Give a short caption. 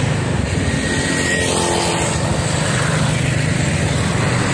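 Road traffic: a steady low engine drone under the noise of vehicles passing.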